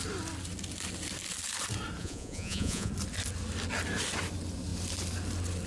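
Dry grass and kindling smouldering on hot campfire coals, giving irregular small crackles, with a louder rustle about a second in; the smoking tinder is close to catching flame.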